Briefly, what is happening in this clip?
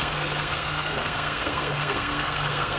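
Pond aerating fountain spraying, a steady rush of water falling back into the pond, with a low steady hum under it.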